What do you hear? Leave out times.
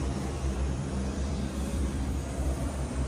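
Loud, steady rumbling noise of aircraft and ground machinery on an airport ramp, a deep drone under an even hiss, with no single event standing out. The turbofan being worked on is not running.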